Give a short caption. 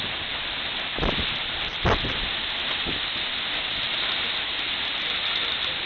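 Hurricane-force storm wind with driving rain, a dense steady hiss.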